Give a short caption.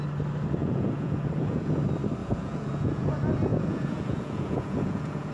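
Komatsu tracked excavator's diesel engine running steadily as it drives onto a steel lowboy trailer.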